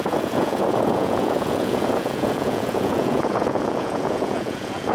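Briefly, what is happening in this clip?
Motorcycles running along a street at speed: a steady mix of engine rumble and wind rushing over the microphone of a moving bike.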